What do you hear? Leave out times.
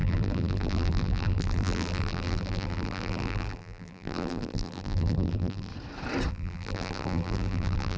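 Downhill mountain bike ridden fast over a dirt and rock trail: wind rushing over the action-camera microphone, tyres rumbling on the ground, and the chain and frame rattling and knocking over bumps.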